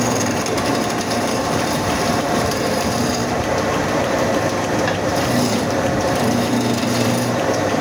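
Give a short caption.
A wood lathe spinning a long wooden log while a hand-held chisel cuts into it, giving a steady scraping hiss over the machine's hum.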